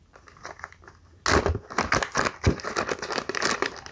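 Small clear plastic resealable bag crinkling and crackling as hands handle it, starting about one and a half seconds in.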